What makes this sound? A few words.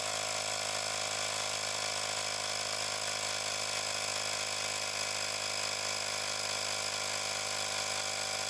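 tire inflator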